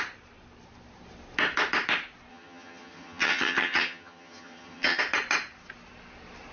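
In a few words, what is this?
spoon tapping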